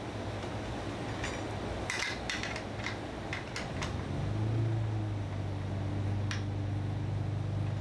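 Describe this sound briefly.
Scattered metal clicks and knocks of a wrench, screws and the blade guard as a DeWalt DCS361 cordless sliding miter saw is put back together after a blade change.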